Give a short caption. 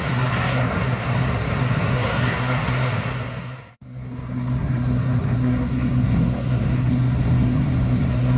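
New Holland TX68 Plus combine harvester at work in barley, its 310-horsepower Iveco diesel engine and threshing machinery running steadily with a strong low hum.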